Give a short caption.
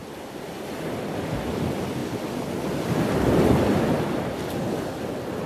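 Ocean waves washing.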